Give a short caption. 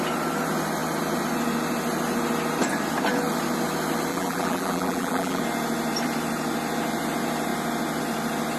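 Tata Hitachi EX110 excavator's diesel engine running steadily under load with a constant hum as the machine pushes itself up onto a trailer with its bucket and tracks.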